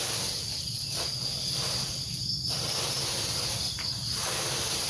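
Steady high-pitched chirring of insects, with intermittent scraping and rustling as a hoe is dragged through dry leaf litter and soil.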